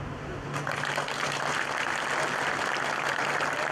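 Audience applause that starts under a second in and keeps up as steady, dense clapping.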